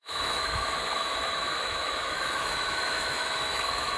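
Water gushing steadily from a pump outlet into a concrete channel, with a steady high whine running over the rushing noise.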